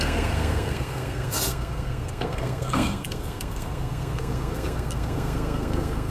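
Steady low background rumble with a few short slurps and spoon-on-bowl clinks from people eating pho. The clearest come about one and a half seconds in and again about two and a half seconds in.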